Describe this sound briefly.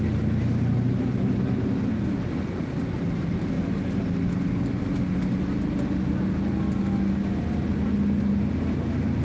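Double-decker bus engine heard from inside the passenger cabin, running with a steady idle hum.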